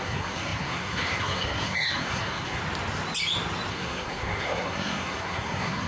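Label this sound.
parrot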